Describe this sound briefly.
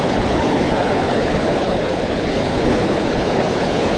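Steady wash of small sea waves breaking along the shore, a continuous even surf noise.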